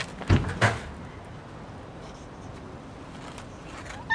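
Handling noise from the camera being swung round: a few quick knocks and rustles in the first second. Near the end, one short high mew from a cat.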